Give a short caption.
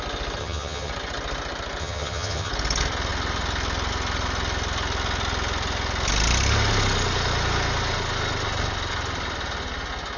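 Tractor engine running at a steady idle.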